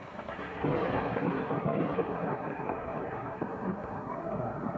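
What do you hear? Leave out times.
Thunder.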